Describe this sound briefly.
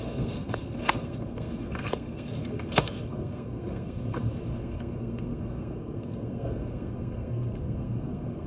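Steady low rumble inside a car's cabin.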